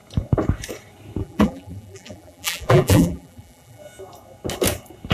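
Sparse light taps and knocks, the loudest two close together about two and a half seconds in, as the peanut brittle slab on its baking paper is handled on the kitchen counter.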